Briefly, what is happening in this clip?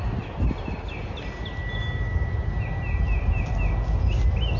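Birds calling outdoors in a long run of short repeated chirps.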